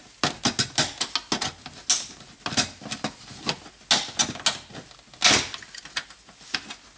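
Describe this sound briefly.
Irregular metallic knocks, taps and clinks as a tool is driven against the leftover rivet remains in a minivan's inner door panel to break their heads off.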